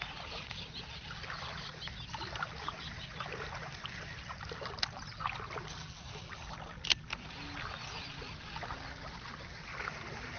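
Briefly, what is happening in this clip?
Shallow floodwater sloshing around the legs of a wading angler, over a steady low rumble, with a few sharp clicks.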